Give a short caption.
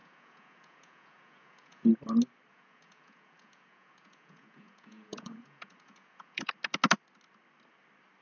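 Computer keyboard keystrokes in short, scattered clusters of clicks.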